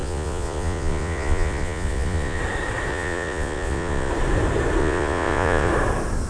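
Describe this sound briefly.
Boeing 787's GE jet engines during touchdown and the landing roll: a loud, steady roar.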